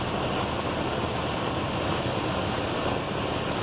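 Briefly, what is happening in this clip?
Cabin noise in a Piper PA-28-161 Warrior gliding with the throttle at idle: a steady rush of air over the airframe with the idling four-cylinder Lycoming engine droning low beneath it.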